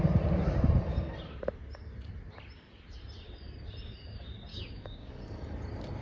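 Outdoor ambience: a low rumble fades away about one and a half seconds in, then small birds chirp and call in short high notes.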